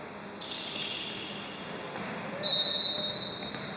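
Indoor basketball game: a ball bouncing on the wooden court and sneakers squeaking, with a high squeak about two-thirds in, over the echoing background noise of a large sports hall.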